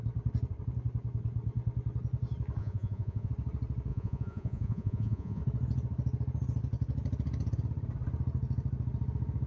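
Motorcycle engine running steadily, its exhaust pulsing evenly.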